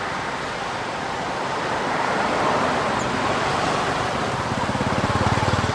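Steady outdoor background hiss, with a low pulsing rumble that swells about four and a half seconds in and fades again.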